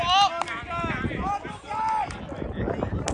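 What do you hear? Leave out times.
Footballers shouting on the pitch.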